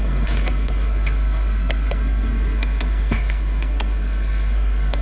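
Sharp clicks of a computer mouse as points are picked on screen, about a dozen, several in quick pairs, over a steady low electrical hum.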